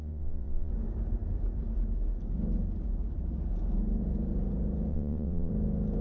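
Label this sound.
car engine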